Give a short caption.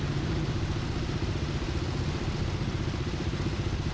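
Motorbike engine running under a rider through city traffic, with steady road noise.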